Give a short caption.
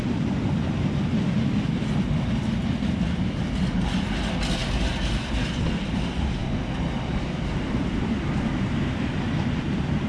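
Container freight train's wagons rolling past close by: a continuous heavy rumble of steel wheels on the rails.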